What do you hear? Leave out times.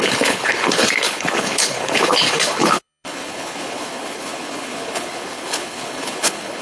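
Footsteps crunching on a loose stony path, with trekking-pole tips clicking on the rocks in a quick irregular run of clicks and scrapes.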